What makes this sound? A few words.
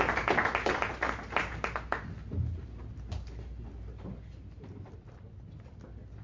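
audience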